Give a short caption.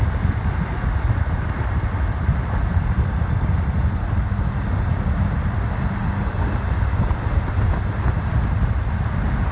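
Motor scooter engine running at a steady cruising speed, with wind and road noise rushing over the microphone.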